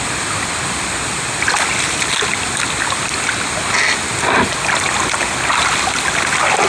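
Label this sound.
water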